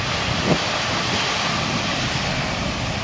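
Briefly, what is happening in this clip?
Airbus A321-231 jet airliner with IAE V2500 turbofans rolling along the runway on its landing roll, ground spoilers raised.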